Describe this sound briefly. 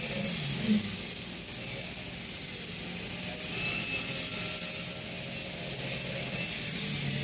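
Electric arc welding on a steel pipe: the arc sizzles and crackles steadily.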